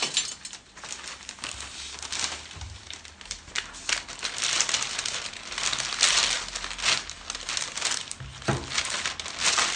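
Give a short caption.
Plastic shopping bag rustling and crinkling as it is handled and unpacked, with frequent small clicks and knocks.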